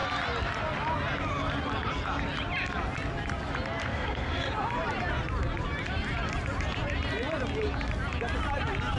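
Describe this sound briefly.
Many overlapping voices of spectators and young players calling and shouting across an open field, none clear, over a steady low rumble.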